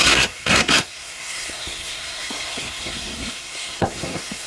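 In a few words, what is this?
impact driver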